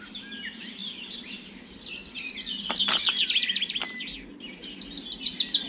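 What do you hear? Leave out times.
A songbird singing.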